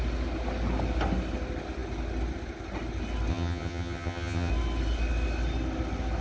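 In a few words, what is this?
construction machine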